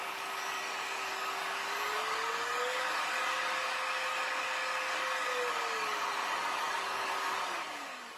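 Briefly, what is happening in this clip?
Raven cordless stick vacuum switched on, its motor spinning up to a steady whine while the electric brush head's bristle roller turns.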